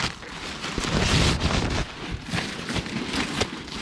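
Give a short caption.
Nylon tent fabric and its stuff sack rustling and crinkling as a packed shelter is pulled out and unrolled, with scattered clicks and crunches of gravel under hands and knees.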